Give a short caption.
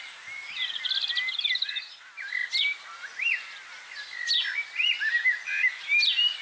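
A busy chorus of small birds chirping and twittering, high-pitched.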